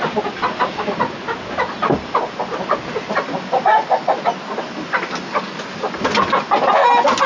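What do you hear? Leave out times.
Chickens clucking quietly.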